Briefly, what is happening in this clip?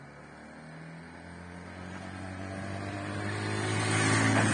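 IZh Jupiter 2K sidecar motorcycle's two-cylinder two-stroke engine running as it rides up, passes close and rides away.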